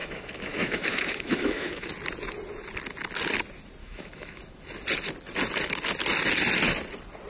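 Footsteps crunching on a gravelly dirt track, with crackly rustling that gets louder briefly in the middle and again for a couple of seconds in the second half.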